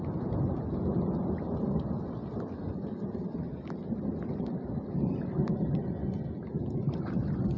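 Rain falling on standing floodwater in a field: a steady rushing noise with scattered sharp drop ticks.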